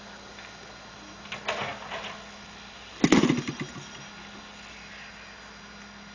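Model aircraft engine on a large RC aerobatic biplane being hand-flipped to start. About 3 s in it fires in a short, loud burst of rapid pops and dies again within about a second, failing to keep running.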